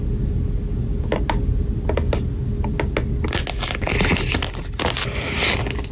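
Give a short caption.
Hands opening a cardboard toy box with a clear plastic window: tearing, scraping and crinkling of cardboard and plastic packaging in close detail.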